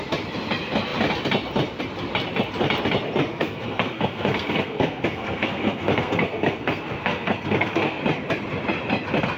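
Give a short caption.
An EMD WDP4D diesel locomotive, with its 16-cylinder two-stroke engine, passes close by.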